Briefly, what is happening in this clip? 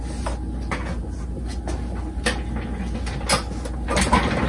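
Scattered small clicks and taps from a plastic boombox cabinet being handled as a heated knife blade is worked into its seam to cut a stuck screw post.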